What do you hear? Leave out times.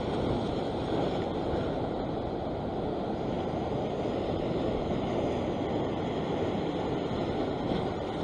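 Ocean surf breaking and washing over a rock ledge: a steady rushing noise with no distinct separate crashes.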